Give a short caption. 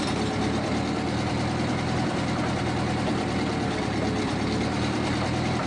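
Mobile Dimension sawmill's engine idling steadily, a continuous drone with a slightly wavering tone in it.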